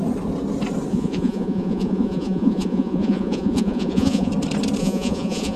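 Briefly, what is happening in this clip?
Steady low rumble of a car's engine and tyres on a wet road, heard from inside the cabin, with stretches of hiss and scattered light clicks, two of them sharper.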